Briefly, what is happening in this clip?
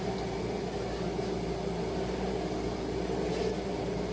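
Steady low machine hum with a faint even tone in it, unchanging throughout.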